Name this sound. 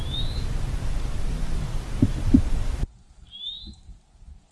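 microphone rumble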